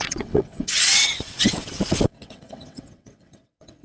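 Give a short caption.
Metalworking sounds.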